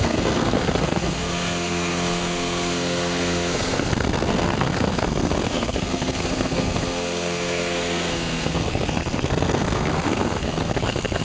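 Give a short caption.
Light aircraft's piston engine and propeller running steadily, heard from inside the cockpit.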